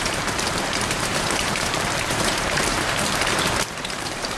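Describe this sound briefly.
Steady rain: a dense hiss of many small drop impacts.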